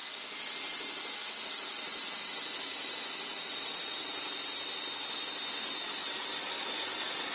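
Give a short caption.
Power drill with a small bit boring a pilot hole through the Jeep's sheet-metal body.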